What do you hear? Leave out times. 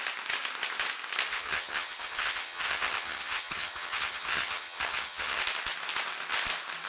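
Dense, rapid crackling and popping throughout.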